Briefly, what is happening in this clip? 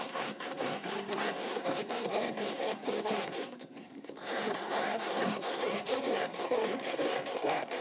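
A metal utensil scraping thick frost off a freezer's upper wall in rapid, rasping strokes.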